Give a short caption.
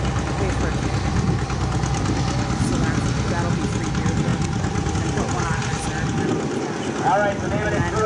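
Antique tractor engine working steadily under load at low speed, pulling a weight truck in a tractor pull.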